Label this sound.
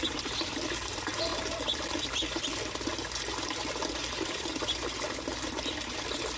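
finch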